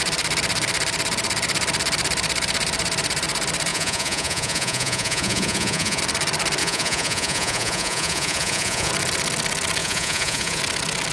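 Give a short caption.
Fiber laser marking machine engraving an image into a black plate: a steady hiss with a faint steady hum underneath.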